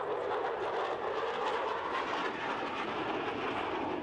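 F-16 fighter jet flying overhead in a banking turn: a steady rushing jet noise that holds level throughout.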